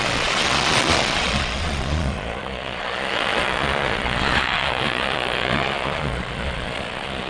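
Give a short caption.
Sea waves washing onto a beach, rising and falling in several surges, with wind buffeting the microphone.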